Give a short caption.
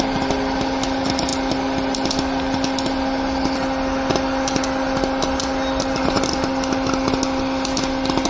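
Oil-free hot-air popcorn maker running with a steady motor-and-fan hum while the kernels inside pop.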